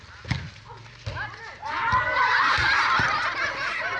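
A volleyball struck once, a sharp smack about half a second in. Then from about two seconds in many women's voices break out in loud, overlapping shouting.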